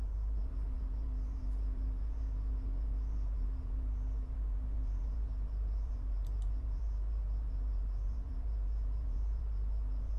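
Steady low hum with an insect chirping steadily in the background, its high pulsing call pausing briefly about four seconds in; a single click sounds about six seconds in.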